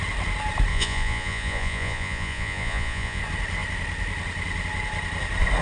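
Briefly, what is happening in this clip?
2016 Honda Africa Twin's parallel-twin engine running at low trail speed, heard muffled through a helmet-mounted camera, with a few brief knocks as the bike goes over bumps.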